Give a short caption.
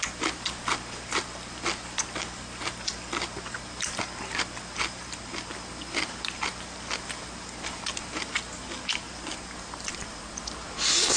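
Close-miked mouth sounds of someone eating sushi and raw fish: irregular soft wet clicks and smacks of chewing, over a faint steady hum.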